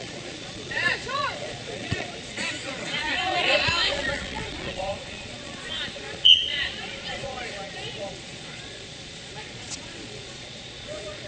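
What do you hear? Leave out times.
Outdoor soccer match sound: scattered shouts and voices of players and spectators over a steady open-air background.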